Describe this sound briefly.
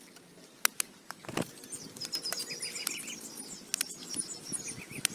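Scattered sharp clicks and taps from hands working a bamboo trap stick into the ground.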